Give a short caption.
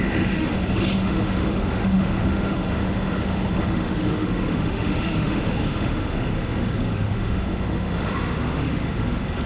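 City traffic heard from a moving vehicle: a steady engine hum under road noise, with cars and motorbikes running nearby.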